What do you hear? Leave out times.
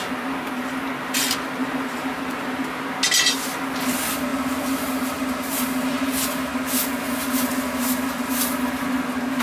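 A steady low machine hum at one pitch, with scattered sharp clicks and crackles over it.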